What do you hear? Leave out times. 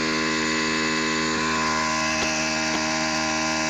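Minibike's small air-cooled engine idling steadily at a constant speed.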